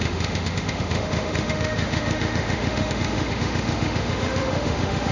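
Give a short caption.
Small tractor-style engine running steadily with a rapid, even chug, as of a toy crawler bulldozer at work.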